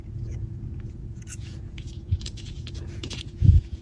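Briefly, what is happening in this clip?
Small metal clicks and scratchy scrapes of safety-pin wire being handled and bent with needle-nose pliers.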